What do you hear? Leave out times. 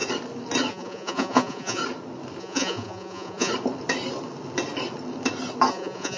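Spatula scraping and knocking against a kadai while onion, garlic and whole spices are stir-fried in oil, with a light sizzle underneath.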